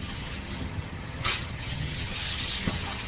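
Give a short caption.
Broom bristles swishing across a wooden floor in three long sweeping strokes, with a few short knocks between them.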